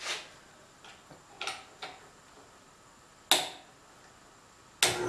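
A few light knocks and rustles of wood being handled, with a sharp click about three and a half seconds in, then the Ryobi 9-inch benchtop bandsaw's electric motor switching on near the end and starting to run.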